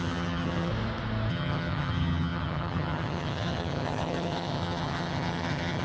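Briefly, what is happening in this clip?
Demolition excavator's diesel engine running at a steady pitch, with occasional knocks from the work on the building.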